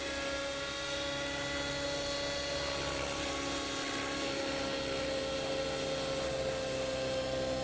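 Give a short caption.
Align T-Rex 700N nitro RC helicopter's glow engine and rotor whining loudly and steadily in flight.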